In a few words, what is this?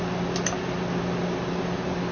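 computer mouse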